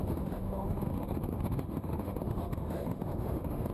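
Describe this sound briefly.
Lamborghini Gallardo's V10 engine heard from inside the cabin on track.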